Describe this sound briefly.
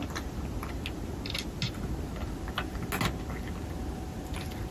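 A cat eating from a dish: faint, scattered clicks of chewing and of the dish being touched, over near silence.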